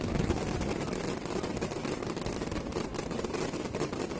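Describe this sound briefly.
Fireworks display: a rapid, continuous barrage of bangs and crackling from many shells and effects bursting at once.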